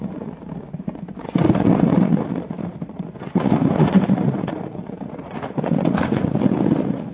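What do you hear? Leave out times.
Slime being mixed and worked in a bowl.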